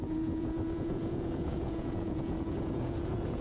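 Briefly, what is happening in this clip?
Motorcycle engine heard from on board at full track speed.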